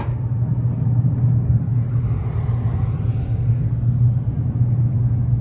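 Bard 2.5-ton wall-hung heat pump running in heat mode, a steady low hum from the unit through its grille. A single sharp click about a third of half a second in.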